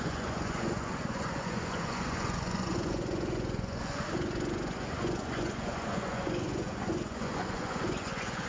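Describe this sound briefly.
Junior go-kart's small engine running hard, close up, its note repeatedly dropping away and coming back as the throttle is lifted and reapplied through the corners. A few brief higher squeals, tyres scrubbing in the turns.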